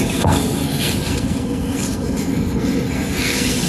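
A single sharp knock about half a second in, over a low steady hum.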